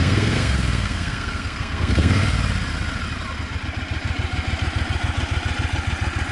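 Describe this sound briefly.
2015 Triumph Thunderbird Commander's 1700cc parallel-twin engine with its stock exhaust, idling with an even pulse.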